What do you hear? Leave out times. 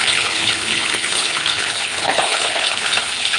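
Fresh moringa leaves sizzling in hot coconut oil in a metal pan as they are stirred with a steel spoon. The spoon scrapes and knocks against the pan a few times.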